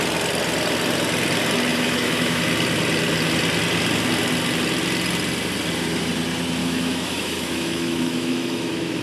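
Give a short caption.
Scag Cheetah zero-turn riding mower running steadily at mowing speed, its blades cutting thick grass.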